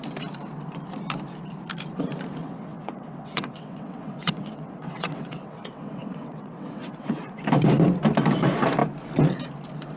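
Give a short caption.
Clicks and clinks of locking pliers and small metal parts as a rear-projection TV's metal chassis is pried apart by hand.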